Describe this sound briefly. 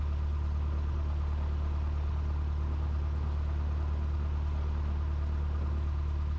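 A machine running steadily with a deep, even hum that stays the same throughout.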